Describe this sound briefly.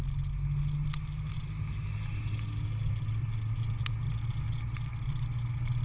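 Car engine idling, low and steady, picked up by a camera on the car's front fender.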